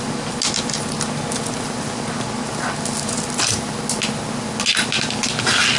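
Unboxing handling noise. A thin microphone cable and its plastic plug are handled on a table, giving scattered light clicks and taps. Near the end a clear zip-lock plastic bag crinkles.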